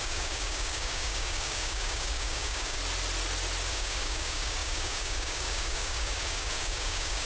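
Loud, steady hiss of static with a low electrical hum underneath, unchanging throughout.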